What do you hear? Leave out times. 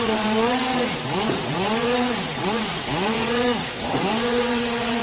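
Horizontal band sawmill cutting through a log.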